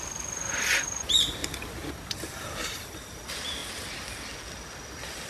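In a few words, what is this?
insect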